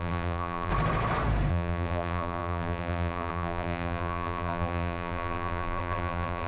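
GAZ-66 truck's engine running with a low rumble while the truck sits bogged in deep mud. The rumble eases about four and a half seconds in.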